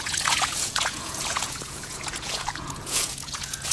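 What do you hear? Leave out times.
Water splashing and trickling in irregular bursts as a freshly caught Caspian roach is put into a keepnet in shallow water at the bank.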